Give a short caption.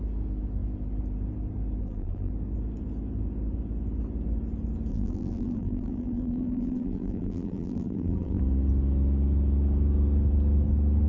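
Vehicle engine and drivetrain running over a dirt track, picked up by a hood-mounted camera.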